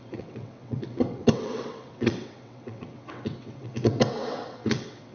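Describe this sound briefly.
Punch-down tool pressing Cat6 wires into a keystone jack's slots, giving about six sharp clicks spread irregularly, with handling rustle between them. Each click is the tool seating a conductor and trying to cut off the excess wire.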